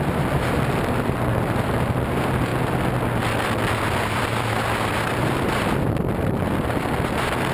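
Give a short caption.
Wind rushing over an RC plane's onboard camera, with the low hum of the FunCub's electric motor and propeller stepping down in pitch as it throttles back for landing.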